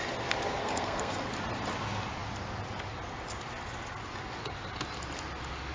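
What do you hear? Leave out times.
Chainsaw chain links clinking and rattling as the loose chain is worked by hand into the bar groove and around the drive sprocket: scattered light metallic clicks at irregular intervals.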